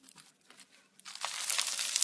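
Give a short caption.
Foam-bead slime (floam) squeezed and kneaded by hand, crackling and crunching as the tiny foam beads press together.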